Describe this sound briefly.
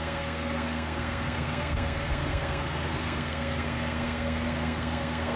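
Steady low mechanical hum of a room appliance, with a few fixed tones in it, as from a fan or air conditioner running in a small bedroom.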